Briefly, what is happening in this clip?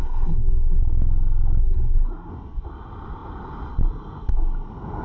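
Breathing through a full-face respirator and its breathing hose.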